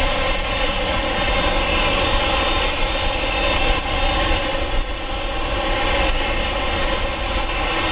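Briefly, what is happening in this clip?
Boeing 747-8F's GE GEnx jet engines running steadily on the ground at idle: a steady many-toned whine over a deep rumble.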